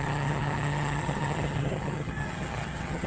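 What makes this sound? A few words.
motorcycle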